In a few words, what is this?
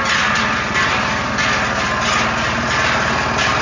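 cowbells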